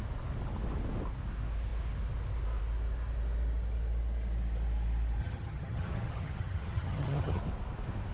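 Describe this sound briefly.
Street traffic.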